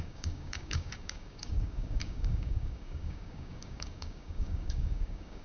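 Lock pick clicking against the pins of an ABUS Titalium pin-tumbler padlock held under light tension, during picking. There is a quick run of sharp clicks in the first second and a half, then a few scattered single clicks over faint handling noise.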